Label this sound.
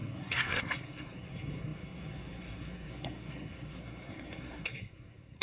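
knife sharpening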